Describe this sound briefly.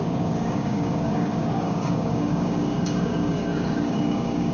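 Steady hum inside an MTR East Rail Line MLR electric train, with a low rumble and a few faint clicks.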